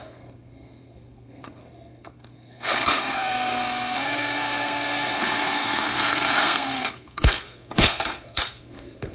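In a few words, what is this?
power drill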